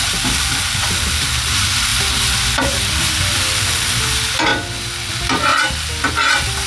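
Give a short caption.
Sliced onions sizzling on a Blackstone griddle's steel flat-top, with a metal spatula repeatedly scraping and clacking against the steel as they are tossed and spread.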